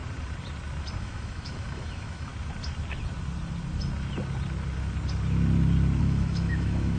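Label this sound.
engine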